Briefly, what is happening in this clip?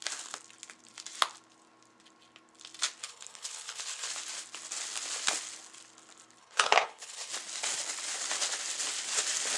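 Plastic bubble wrap crinkling and rustling in irregular bursts as it is pulled off a bottle by hand.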